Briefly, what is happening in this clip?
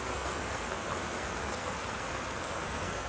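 Steady rain, an even hiss that holds at one level throughout.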